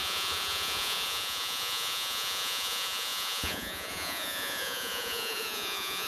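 Electric drill driving a hole saw through the plastic wall of a tub: a steady motor whine that shifts about three and a half seconds in, then sags in pitch as the saw bites before the drill stops near the end, the hole cut through.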